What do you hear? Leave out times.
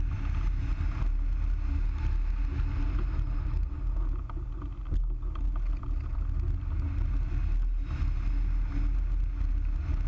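Steady rush of airflow buffeting a camera mounted on the wing of a Wills Wing Falcon 3 hang glider in flight, a loud wind noise with a deep rumble.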